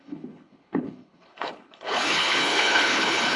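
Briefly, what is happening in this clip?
Electric drill boring drainage holes through a plastic container: a few short knocks.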